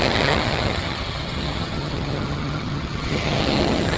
大武海濱公園, Dawu Township, Taitung County - Sound of the waves
Sound of the waves, traffic sound
Binaural recordings, Sony PCM D100+ Soundman OKM II